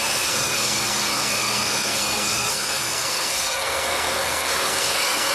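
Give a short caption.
Table saw running and cutting a small wooden block fed along the fence with push blocks.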